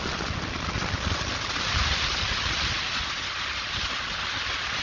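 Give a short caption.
Wind rushing steadily over the microphone, with the road and engine rumble of a moving car, heard from riding in the back of the vehicle.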